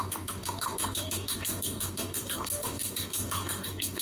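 Metal fork whisking an egg mixture in a glass bowl, clinking against the glass in a fast, even rhythm of about seven strokes a second.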